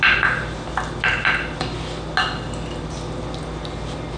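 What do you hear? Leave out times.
Wooden spoon knocking and scraping against a glass bowl as butter-soaked rice is stirred.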